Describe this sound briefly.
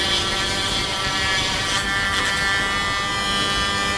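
Small handheld rotary tool running at high speed with a grinding bit, trimming a plastic SIM card frame: a steady high buzz whose pitch sags briefly a few times as the bit bears on the plastic.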